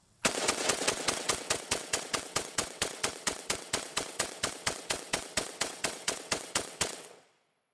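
DPMS Anvil AK-47 rifle fired in rapid succession, a long string of shots at about five or six a second that starts just under half a second in and stops about six and a half seconds in, each shot with a short echo.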